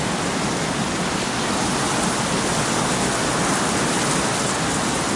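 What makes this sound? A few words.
wind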